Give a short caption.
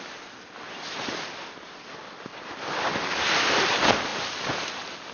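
Wind gusting in waves of rushing noise, with a scatter of sharp snaps and cracks throughout.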